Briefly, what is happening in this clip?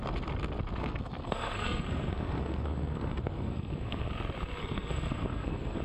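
Onboard sound of an FMS RC plane's propeller and motor, heard with heavy wind buffeting on the camera microphone as the plane rolls along the runway.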